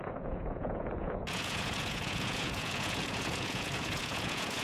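Rain and small hail pelting a moving car's windscreen and body, with tyre spray from the slushy road. About one and a half seconds in, the sound switches abruptly from a muffled wash to a brighter, hissier one.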